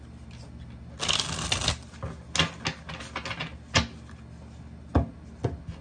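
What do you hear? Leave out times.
A deck of tarot cards shuffled by hand.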